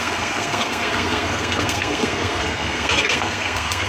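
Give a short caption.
Garlic cloves sizzling as they fry in hot oil in a kadhai: a steady hiss.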